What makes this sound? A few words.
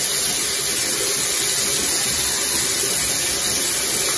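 faucet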